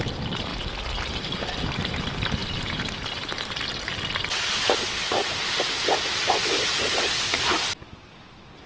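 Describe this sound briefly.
Chunks of lamb sizzling and crackling as they sear in a hot cast-iron cauldron over a wood fire.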